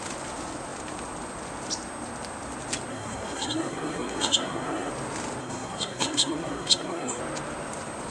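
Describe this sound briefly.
Small songbirds giving short, high chirps, scattered in quick little clusters, with brief wing flutters.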